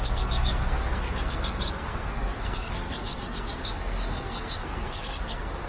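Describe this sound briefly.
Tit nestlings in a nest box calling.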